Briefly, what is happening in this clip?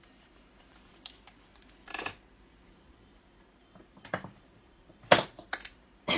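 Handling noise of a small travel iron and a folded cloth on a desk.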